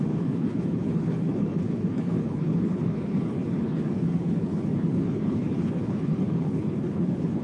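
Steady cabin noise inside an Airbus A319 airliner on final approach: an even, low rush of jet engines and airflow over the fuselage.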